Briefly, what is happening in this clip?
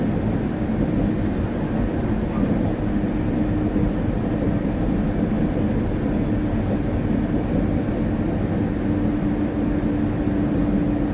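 Train running along the track heard from the driver's cab.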